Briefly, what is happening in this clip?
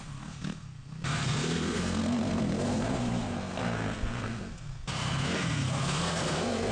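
Sherco 450 SEF-R dirt bike's four-stroke single-cylinder engine being ridden hard, its revs rising and falling with the throttle and gear changes. The sound breaks off abruptly a few times.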